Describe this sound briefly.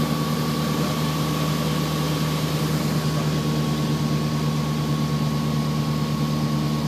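Cabin drone of a Piper PA-44 Seminole's two four-cylinder Lycoming piston engines and propellers in flight: a loud, steady hum of several held tones, with a thin higher tone above it, heard from inside the cockpit.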